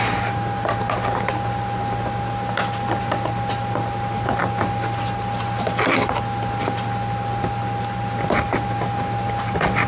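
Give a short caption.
Hands handling cardboard card boxes: scattered light clicks and taps.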